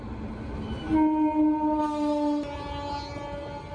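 Indian Railways electric locomotive's horn sounding one long multi-note blast about a second in, over the steady rumble of a passing freight train. Partway through, the horn drops a little in pitch and becomes softer as the locomotive goes by.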